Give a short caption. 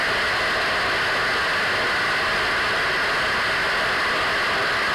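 Radio static.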